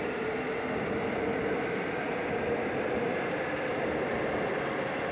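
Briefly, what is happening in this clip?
Seoul Metro Line 2 electric train departing the station, its cars rolling past the platform. The running noise is loud and steady, with a faint whine.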